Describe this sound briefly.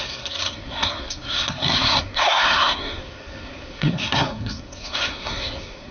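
Metal spoon scraping and clinking in a ceramic bowl and spreading filling over dough on a wooden board.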